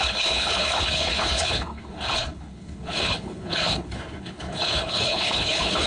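Electric starter motor of an HMT Zetor 3511 three-cylinder diesel engine cranking in bursts: a long crank of about two seconds, two short stabs, then another long crank from about four and a half seconds in, with the engine not catching, as it is turned over after standing unused for a long time.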